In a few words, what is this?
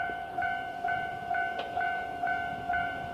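crossing alarm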